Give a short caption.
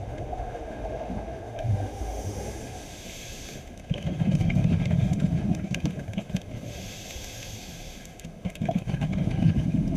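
Scuba diver breathing through a regulator, heard underwater through a camera housing: a short hiss on each inhale.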